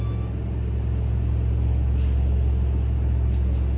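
Steady low diesel rumble of a road milling machine (cold planer) tearing up the asphalt street, with the dump truck that its conveyor is loading.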